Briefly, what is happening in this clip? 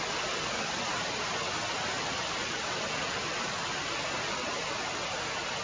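Steady, even hiss of outdoor background noise, with no bird calls.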